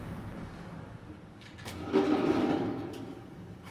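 A single scrape, like a chair slid across the floor, about two seconds in and lasting about a second, over a faint steady hiss.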